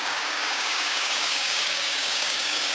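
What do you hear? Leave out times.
Garden-railway model train running fast along its track, heard from a camera on its roof.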